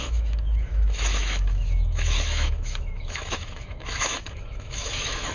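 Serrated edge of a Spyderco Delica 4 knife slicing through a hand-held sheet of notebook paper, about six short cutting strokes roughly a second apart, over a steady low hum.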